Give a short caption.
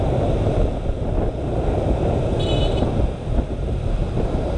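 Motorcycle ride in dense scooter traffic: engines running with steady road and wind noise.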